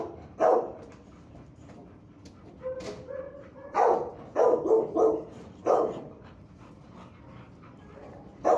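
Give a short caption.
Dogs barking in a shelter kennel block: sharp barks in repeated bursts, with a brief whine in between.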